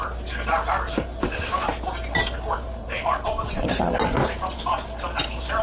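A spoon scraping and tapping inside a foam takeout container as fried rice and shrimp are dished out, with scattered light clinks and one sharper clink about four seconds in.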